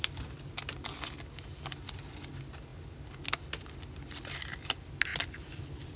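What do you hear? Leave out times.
Baseball trading cards being handled and flipped through by hand: scattered light clicks and flicks of card stock, with a few short rustles of plastic or foil wrapper, over a steady low hum.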